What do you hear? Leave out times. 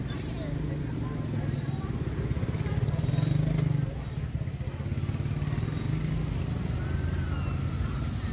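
Street market ambience.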